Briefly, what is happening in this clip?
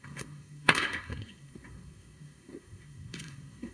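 Small metal clicks and taps of a wrench and nut driver working the nuts off a wah pedal's jacks: a few scattered clicks.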